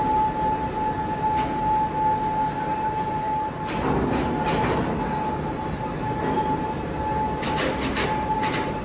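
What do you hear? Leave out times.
Metal-cutting machine tool running in a machine shop: a steady high whine over continuous mechanical rumble.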